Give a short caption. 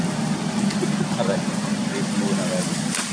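Monkeys tussling in muddy water.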